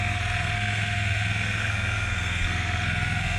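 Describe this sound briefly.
Pressure washer running steadily while its lance sprays a jet of water onto stone patio slabs, a constant motor drone under a steady hiss.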